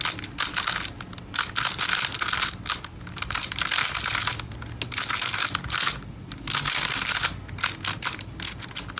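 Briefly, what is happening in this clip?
GiiKER i3s smart 3x3 cube being speedsolved.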